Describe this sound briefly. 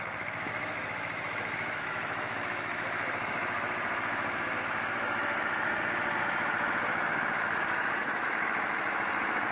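A small farm tractor's engine running steadily as it pulls decorated wagons past at close range.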